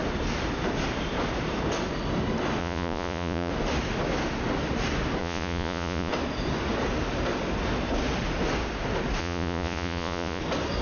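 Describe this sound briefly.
Kawasaki R211A subway train running along the platform.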